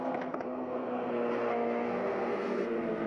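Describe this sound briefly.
Rally cars driven hard through corners one after another, engines revving up and down through the gears, with tyre squeal as they slide.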